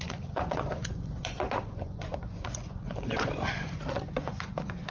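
Irregular clicks and small metallic knocks, with a short scrape about three and a half seconds in, as a hand tool works at a stuck throttle cable fitting on an ATV carburetor.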